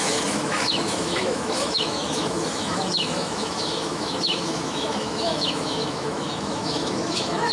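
Short high bird chirps, each a quick downward slide, repeated irregularly about once a second over a steady low background hum.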